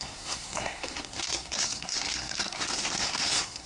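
Packaging crinkling and rustling as spare helmet pads are pulled out and handled. It comes in quick crackly bursts that are light at first and busiest from about one and a half seconds in.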